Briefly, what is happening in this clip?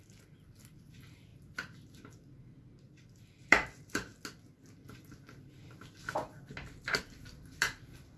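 A metal knife and spatula cutting through baked lasagna in a glass baking dish, giving scattered clicks and knocks as the metal hits the glass.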